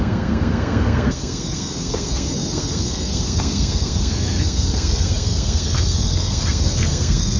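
Outdoor street ambience: a steady hiss over a low traffic rumble. About a second in, the sound changes abruptly to a brighter, steady high hiss.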